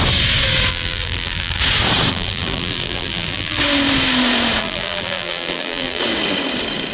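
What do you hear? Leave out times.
Zipline trolley running fast along the steel cable with heavy wind rush, a whine from its pulleys falling slowly in pitch as the rider slows.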